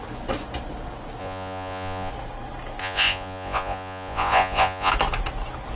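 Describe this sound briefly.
Screwdriver turning small screws into a plastic alarm clock case: faint, irregular clicks and ticks of the bit and the plastic housing.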